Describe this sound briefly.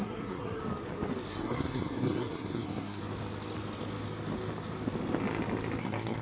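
Motorcycle engine running under way with steady road noise, its pitch rising and falling as the bike speeds up and eases off.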